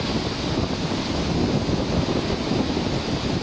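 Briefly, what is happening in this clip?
Wind buffeting the phone's microphone over a rough sea, with the churning of a ship's wake and breaking waves below; a steady rush that swells and dips without pause.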